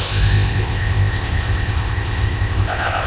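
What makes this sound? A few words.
truck engine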